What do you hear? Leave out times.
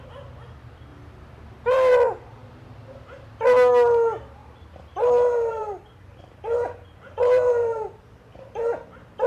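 A dog barking: a few faint yips.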